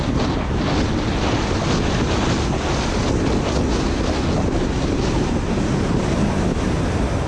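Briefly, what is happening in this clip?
Steady wind rushing and buffeting over the microphone of a camera held outside a moving car, with the car's road noise underneath.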